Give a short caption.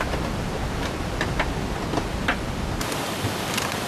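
A hard plastic stormtrooper helmet being handled and turned over: scattered light knocks and clicks of plastic.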